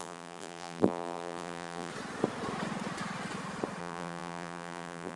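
Scattered sharp clicks and knocks, the loudest a little after a second in, over a faint low drone that swells briefly in the middle.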